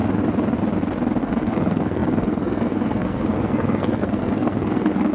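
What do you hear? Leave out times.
MV-22B Osprey tiltrotor's turboshaft engines and proprotors running, a steady noise mixed with wind on the microphone.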